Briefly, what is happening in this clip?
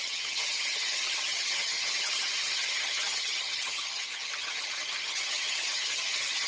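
Chicken pieces frying in hot oil in a pan: a steady sizzle with fine crackles.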